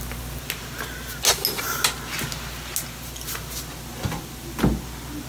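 A few sharp clicks and taps from handling an eyeliner pencil and a hand mirror, the loudest about a second in and a duller knock near the end.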